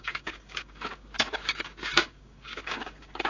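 Scissors snipping along the edge of a thin clear vacuum-formed plastic canopy, trimming it down to a marked line in a quick, irregular run of short cuts.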